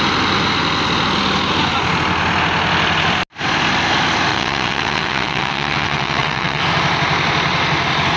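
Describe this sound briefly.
Diesel tractor engines running hard under load as a Massey Ferguson 375 pushes a tractor and its loaded trolley that are stuck in wet ground.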